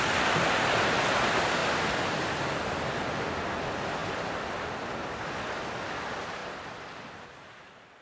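Ocean surf washing steadily as an even hiss, fading out gradually over the last couple of seconds.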